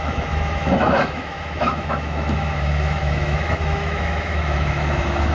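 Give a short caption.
2006 Bobcat T180 compact track loader's 2.4-litre four-cylinder turbo diesel running steadily as the machine drives and turns on its rubber tracks, with a few sharp knocks along the way.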